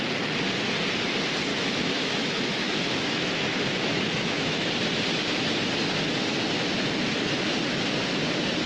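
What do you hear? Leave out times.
Ocean surf on a beach and rocks, a steady, even rush.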